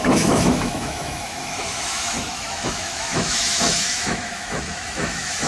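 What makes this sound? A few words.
steam train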